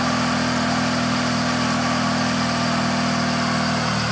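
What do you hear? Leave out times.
A Jeep Cherokee XJ engine revving hard in a burnout, with a rear tyre spinning on the asphalt.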